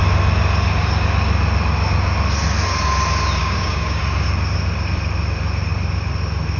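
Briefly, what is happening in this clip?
Diesel shunting locomotive's engine running with a steady low drone as it moves off through the yard.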